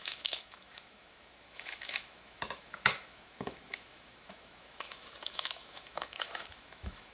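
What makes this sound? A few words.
foil wrapper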